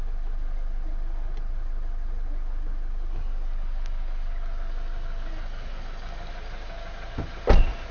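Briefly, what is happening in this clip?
Toyota Innova V diesel idling, a steady low hum heard from inside the cabin.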